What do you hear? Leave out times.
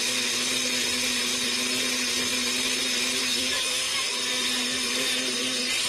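Bullet-style personal blender starting abruptly and running steadily at full speed, grinding granulated sugar and cornstarch into powdered sugar.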